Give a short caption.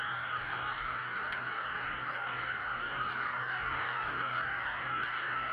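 Steady running noise of a car on the move: even tyre and road rush with a constant low hum underneath.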